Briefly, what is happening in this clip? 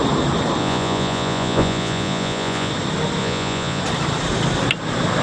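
Steady outdoor background noise: a broad hiss with a constant high thin whine, swelling a few times.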